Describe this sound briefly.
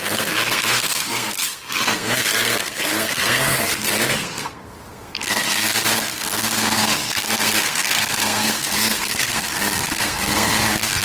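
Cordless string trimmer running and cutting grass.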